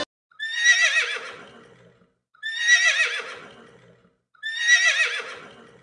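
A horse whinnying three times, about two seconds apart. The same wavering, high call is repeated each time and trails off.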